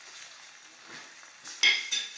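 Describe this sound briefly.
Sausage, peppers and onion frying in oil in an enamel pot on a gas burner, a steady sizzle. Stirring with a ladle.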